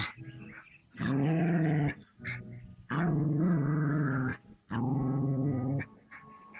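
Dog growling: three long drawn-out growls of about a second each, with a few short sharp sounds between them.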